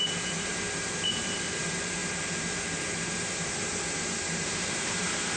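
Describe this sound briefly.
Haas ST-15Y CNC lathe running with a steady machine hum of motors and fans, with a few short high beeps from the control keypad as keys are pressed.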